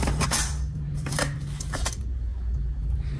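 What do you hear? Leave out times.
Metal springform cake pans being handled on a countertop: a run of scrapes and small clicks.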